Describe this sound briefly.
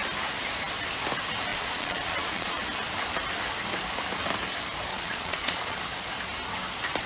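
Heavy rain falling steadily on a courtyard, with scattered sharper splashes of single drops.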